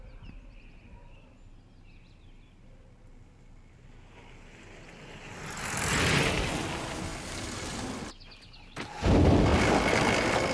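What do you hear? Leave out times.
A TV episode's soundtrack playing through speakers: a quiet outdoor street ambience with faint birdsong.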